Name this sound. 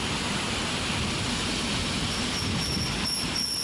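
electric train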